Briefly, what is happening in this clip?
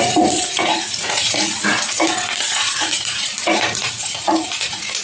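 Garlic, curry leaves and seeds sizzling in hot sesame oil in a nonstick pan, stirred with a wooden spatula that makes short scraping strokes.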